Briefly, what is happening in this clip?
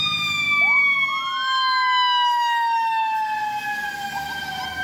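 Fire apparatus sirens on a run.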